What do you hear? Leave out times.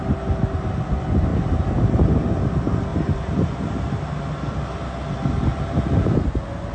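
Kubota tractor's diesel engine running steadily under load as it drags a loaded trailer through deep water.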